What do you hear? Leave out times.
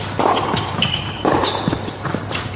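Tennis rally on an indoor hard court.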